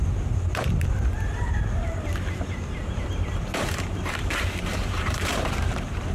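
Sharp knocks and cracks: a single sharp crack about half a second in, another about three seconds later, then a quick run of cracking just before the end.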